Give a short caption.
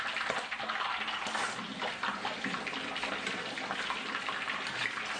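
A blanched, still-wet pork hock deep-frying in a wok of hot oil, sizzling and crackling densely.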